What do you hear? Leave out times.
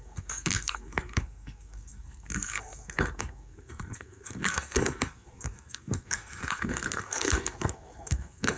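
Plastic binder pocket sleeves holding trading cards crinkling and rustling as pages are turned and pressed flat by hand, with irregular clicks and taps.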